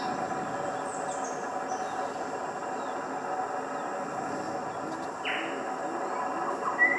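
Wild birds chirping a few short, separate times, loudest near the end, over a steady hum of insects.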